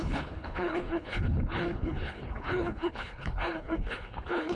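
Runner breathing hard at race pace, with a short voiced gasp about every half second. Quick footsteps land on paving in between the breaths.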